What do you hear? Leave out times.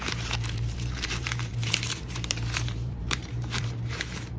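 Thin clear plastic bags and packaging crinkling as they are handled, an irregular run of small crackles.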